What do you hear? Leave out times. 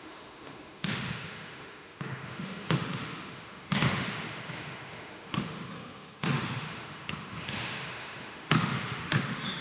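Basketball bouncing on a hardwood gym floor in irregular dribbles and thuds, echoing in the large hall, with short rubber sneaker squeaks now and then.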